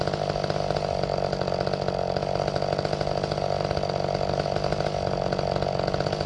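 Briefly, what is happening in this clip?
McCulloch Pro Mac 1010 two-stroke chainsaw idling steadily, with no revving.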